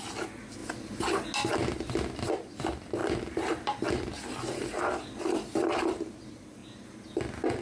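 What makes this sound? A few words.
spatula stirring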